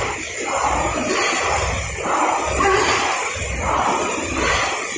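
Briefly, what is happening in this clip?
Concept2 air rowing machine in use.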